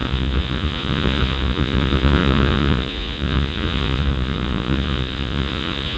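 Wind noise on the camera microphone over the low rumble of mountain bike tyres rolling on a dirt trail, steady with small rises and falls.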